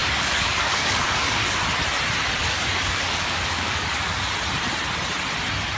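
Steady hiss of rain and traffic on a wet highway, with a low rumble underneath.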